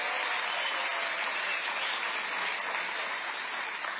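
A large audience applauding: steady, dense clapping that eases slightly near the end.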